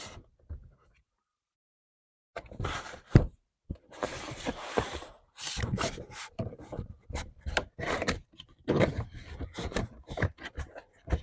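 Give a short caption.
Cardboard toy box being handled and opened: irregular scraping, rustling and knocking of the cardboard.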